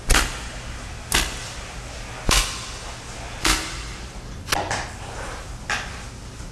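A series of sharp knocks or thumps, about one a second, six in all, the last one faint.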